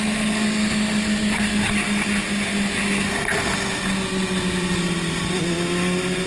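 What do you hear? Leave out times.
Sport motorcycle engine running while ridden, heard from a camera mounted on the bike.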